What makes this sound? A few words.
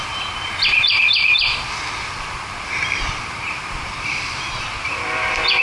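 songbird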